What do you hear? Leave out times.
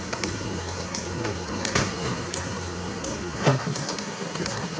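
Komatsu PC200 excavator's diesel engine running steadily, with scattered sharp metallic clanks and knocks as the bucket works the mud.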